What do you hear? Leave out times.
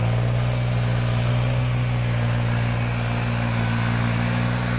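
An engine running steadily at a constant speed, its note shifting slightly in pitch now and then.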